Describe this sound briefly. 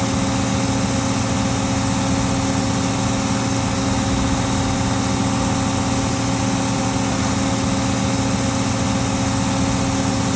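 Case 1570 tractor's diesel engine running with a steady, unchanging drone.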